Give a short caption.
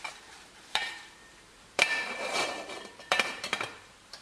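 Aluminium lid clanking onto an aluminium steamer pot, about four metallic knocks that each ring briefly.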